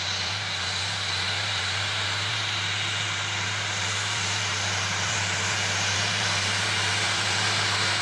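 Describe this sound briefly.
New Holland 8970 tractor's six-cylinder diesel engine running under load while pulling a seedbed cultivator across tilled soil, growing steadily louder as it comes closer.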